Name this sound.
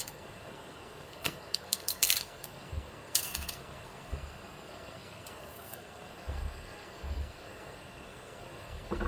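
plastic packaging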